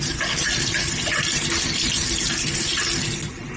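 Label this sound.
faucet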